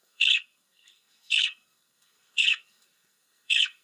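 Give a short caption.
Budgerigar calling.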